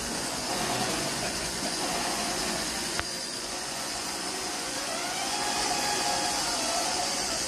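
Metal lathe turning a bronze packing gland: the machine runs steadily while the tool cuts, making a strong high hiss. A single sharp click about three seconds in.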